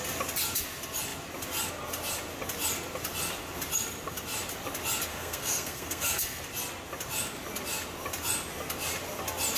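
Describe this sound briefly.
Antique Deutz twin-cylinder slide-valve side-shaft gas engine running steadily.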